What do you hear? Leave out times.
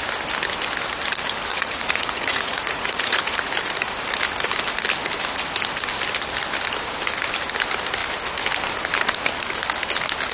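Graupel (small pellets of packed snow) falling on dry fallen leaves: a dense, steady patter of fine ticks.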